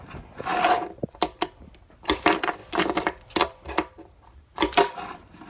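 Tech Deck fingerboard popping ollies on a wooden table: several sharp clacks of the tail snapping down and the wheels landing, some in quick pairs.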